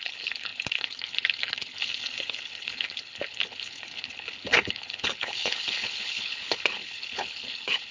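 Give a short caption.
Onion, bay leaf and elephant apple pieces sizzling in hot oil in a wok, with a metal ladle clicking and scraping as they are stirred.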